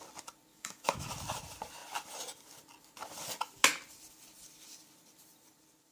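Unboxing handling noise: a cardboard box and its foam insert rustling and scraping as a torch and its battery are taken out, with several light knocks and one sharp click just before three and a half seconds in, the loudest sound.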